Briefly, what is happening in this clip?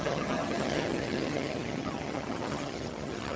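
Small waves breaking and washing up the sand and around boulders.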